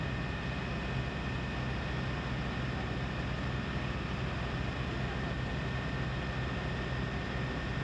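Mercedes-Benz Atego fire engine's diesel engine running steadily at idle, with a steady high whine over its low hum.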